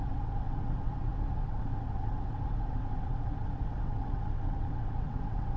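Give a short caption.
Steady drone of a semi truck cruising on the highway: engine and road rumble heard from a dashcam inside the cab, with a constant mid-pitched hum over it.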